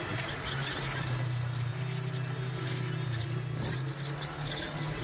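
Side-by-side UTV engine running steadily under way on a dirt trail, with scattered short knocks and rattles on top.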